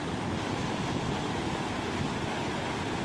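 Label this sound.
floodwater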